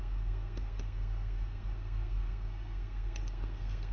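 Computer mouse button clicks: two clicks about a second in, then a quick double-click near the end, over a steady low electrical hum.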